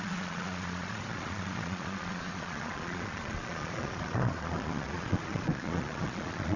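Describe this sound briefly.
Heavy rain pouring on a flooded street while cars drive through deep water, their tyres throwing up hissing spray.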